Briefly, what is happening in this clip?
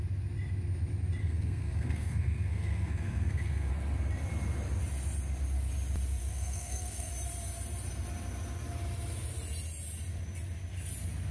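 Freight train passing.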